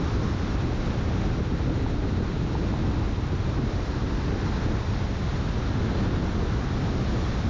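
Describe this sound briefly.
Steady low rushing noise, heaviest in the low end, unchanging throughout with no distinct events.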